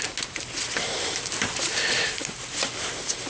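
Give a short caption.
Scattered light clicks and rustling as a gloved hand works hose clamp pliers onto a radiator hose clamp among the engine hoses.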